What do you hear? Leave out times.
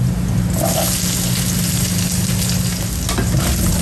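Minced garlic sizzling in oil in a stainless steel wok, with the light scrape and tap of a spatula stirring it, over a steady low hum.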